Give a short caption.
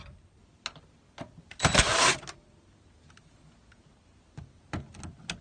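Cordless drill/driver backing the screws out of an air handler's access panel.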